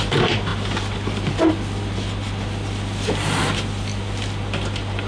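A few short knocks and clicks in the first half-second and one louder knock about one and a half seconds in, then a soft rustle: hands handling a PC case and its cables. A steady low hum runs underneath.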